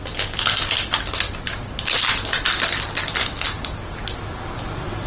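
A Cadbury Roses chocolate's shiny twist wrapper crinkling as it is unwrapped by hand: a quick run of crackles for about three and a half seconds, then a faint tick or two.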